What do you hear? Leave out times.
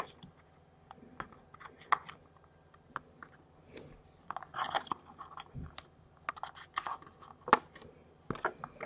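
Hands handling a small plastic model carriage body and pressing a paper strip over its roof: faint, irregular crinkles, rustles and light taps.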